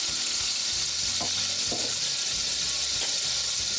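Melted butter sizzling steadily in a stainless steel saucepan, the start of a white sauce before the flour goes in. A few faint ticks.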